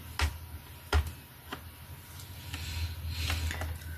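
Laptop handling: two sharp clicks about three quarters of a second apart and a fainter third, a hand or tool knocking against the plastic underside of a laptop, then a soft rustle of handling that builds near the end.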